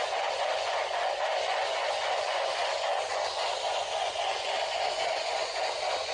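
Steady hiss of static, like an untuned radio, with a faint fast flicker running through it.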